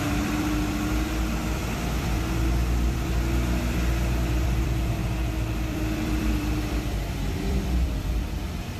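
Isuzu Elf truck's diesel engine running at low speed, heard from inside the cab as a steady low rumble with a faint drifting hum while the truck creeps through traffic. The sound cuts off abruptly near the end.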